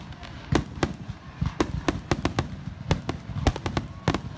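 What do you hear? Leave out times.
Aerial fireworks bursting overhead.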